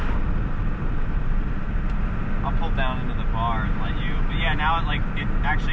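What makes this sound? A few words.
diesel truck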